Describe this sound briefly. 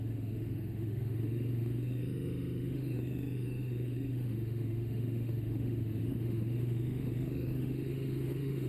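A 2004 Honda Recon ATV's single-cylinder four-stroke engine runs under throttle as the quad is ridden along a rough dirt trail.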